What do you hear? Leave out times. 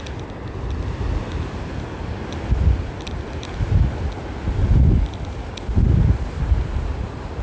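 Wind buffeting the microphone in irregular gusts, with a steady wash of surf from the beach underneath.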